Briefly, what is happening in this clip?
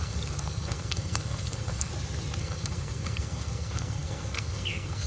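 Small clicks and smacks of a young macaque being fed from a metal spoon, over a steady low rumble.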